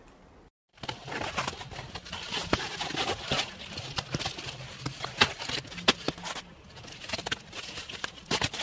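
Brown paper crinkling and rustling as it is crumpled and handled, in a dense run of sharp crackles that starts after a short break about a second in.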